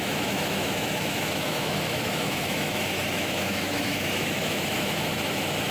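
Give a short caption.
Single-engine propeller engine of a Bristell light aircraft running steadily in flight, heard inside the cockpit as a constant drone with a hiss over it.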